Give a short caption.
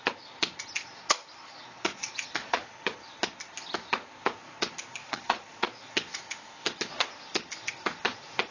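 Body percussion.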